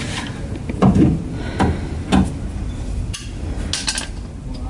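Several separate metallic clinks and knocks from hand tools and a gas strut against the metal mounting bracket of a bus bay door as the strut is fitted.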